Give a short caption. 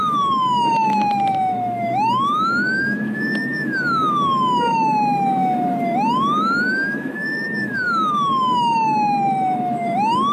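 Ambulance siren wailing: each cycle rises quickly.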